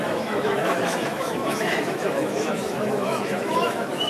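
Many overlapping voices chattering at once, with no single voice standing out.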